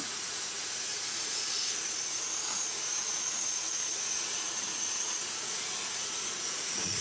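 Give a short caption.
Pressurized spray hissing steadily from a blue-capped spray can aimed at a freezer condenser coil.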